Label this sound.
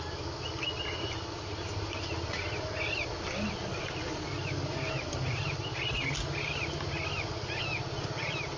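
bird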